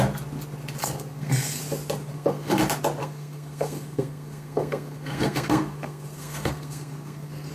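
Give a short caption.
Carbon-steel Mora Companion knife with a scandi grind whittling a pine block.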